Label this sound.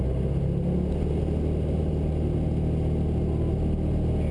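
airplane engine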